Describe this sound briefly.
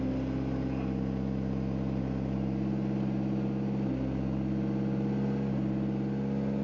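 Toyota 3S-GE inline-four engine in a BMW E36 idling steadily.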